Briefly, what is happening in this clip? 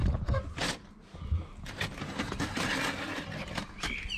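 Handling noise as a phone camera is moved and set down over a wooden table.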